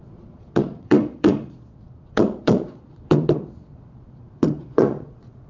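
About nine sharp wooden knocks in small groups of two or three, as plywood workbench parts are knocked together at a joint during glue-up.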